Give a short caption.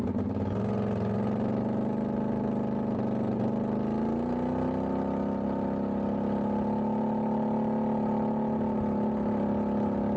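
Can-Am Outlander XMR ATV's V-twin engine running under way, its pitch rising and falling as the quad speeds up and eases off.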